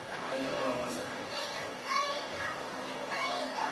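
Children talking and calling out at play, their high voices rising and falling in pitch.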